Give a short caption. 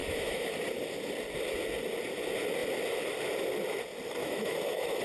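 Wind buffeting the camera microphone, with skis hissing and scraping over packed snow on a downhill run.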